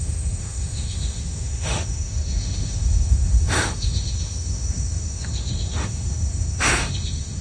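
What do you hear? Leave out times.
Summer outdoor ambience.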